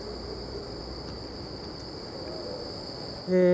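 Night insects, crickets, trilling in one steady, high, unbroken chorus. Near the end a man's voice briefly cuts in over it with a single drawn-out word.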